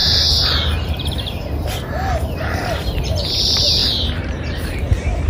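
A bird calling twice, each call a short high note falling in pitch, about three seconds apart, with a few softer chirps between, over a faint low outdoor rumble.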